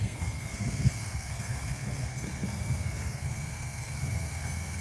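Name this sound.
firework stick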